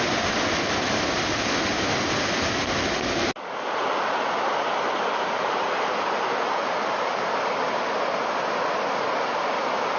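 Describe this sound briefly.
Fast-flowing river water rushing over rapids and a weir, a steady, heavy rush of white water.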